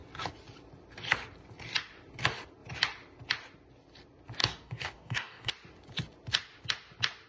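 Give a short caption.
Knife chopping vegetables on a wooden cutting board.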